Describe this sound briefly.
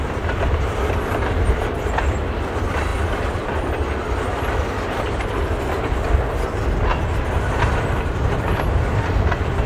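Freight cars crawling slowly over poorly maintained, snow-buried branch-line track, a steady low rumble of rolling steel wheels broken by irregular clicks and knocks at the rail joints.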